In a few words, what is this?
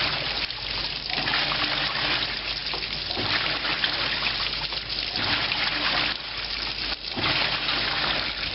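washing machine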